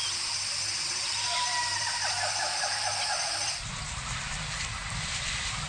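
Outdoor ambience with a loud, steady, high-pitched buzz. About four seconds in it cuts abruptly to a quieter ambience with a low rumble.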